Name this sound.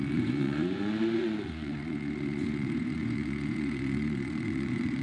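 UTV engine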